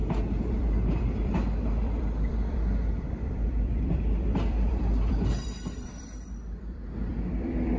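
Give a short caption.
Locomotive-hauled passenger carriages rolling slowly past with a heavy low rumble and repeated wheel clicks over rail joints and points.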